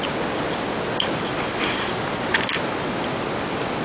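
A few faint, sharp clicks of a small 130-size toy DC motor's parts, the plastic end cap, armature and metal can, being handled and fitted together by hand: one about a second in and a quick pair near three seconds.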